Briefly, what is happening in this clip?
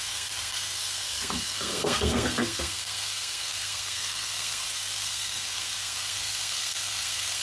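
Chopped onions sizzling in hot oil in a frying pan, a steady hiss, with the small clicks and scrapes of a spatula stirring them.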